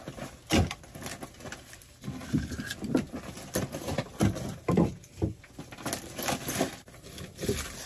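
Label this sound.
firewood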